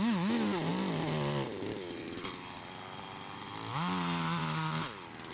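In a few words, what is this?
chainsaw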